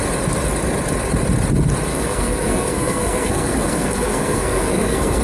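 Exway Atlas Pro 4WD electric skateboard riding along: a steady rumble of the wheels on the road with a faint, even motor whine, and a brief low thump just before one and a half seconds in.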